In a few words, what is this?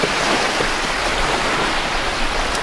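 waves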